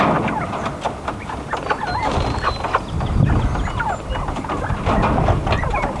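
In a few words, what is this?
quail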